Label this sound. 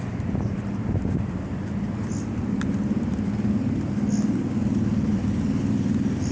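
traffic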